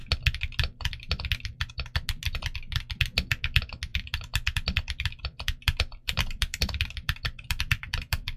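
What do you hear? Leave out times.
Continuous fast typing on a TG67 mechanical keyboard with stock KineticLabs Husky linear switches and 1.6 mm thick Cherry-profile dye-sub PBT keycaps: a dense, unbroken stream of keystrokes and bottom-outs.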